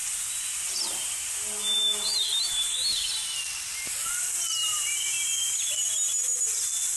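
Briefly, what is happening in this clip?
Outdoor nature ambience.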